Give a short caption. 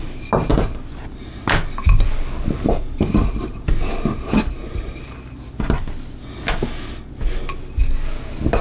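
Wooden rolling pin rolling out naan dough on a wooden board, with frequent irregular knocks and clatters of the pin against the board.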